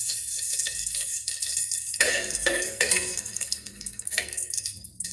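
Desi ghee sizzling in a hot aluminium pressure cooker, a steady hiss, with a steel spoon scraping and tapping against the pot a few times in the middle.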